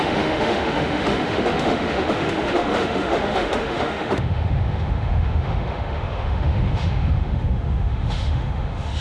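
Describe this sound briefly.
Preserved British Rail diesel locomotives running past with trains: heavy diesel engine sound and rail wheel noise.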